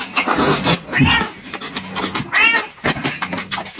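A cat meowing three times, each a drawn-out meow that rises and falls in pitch, over short sharp clicks and crunches of eating.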